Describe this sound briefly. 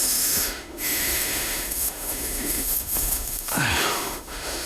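A man breathing heavily close to the microphone: a few loud breaths over a steady hiss.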